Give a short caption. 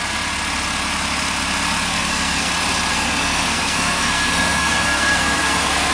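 A Berco snow blower's small petrol engine and its impeller running under load, pushed by a John Deere Gator through heavy, wet snow. A steady engine sound with a whine over it.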